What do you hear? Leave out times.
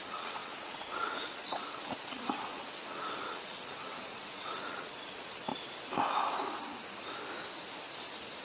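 Steady, high-pitched shrill of summer insects.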